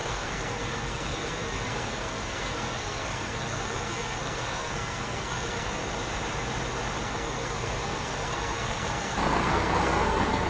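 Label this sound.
truck engine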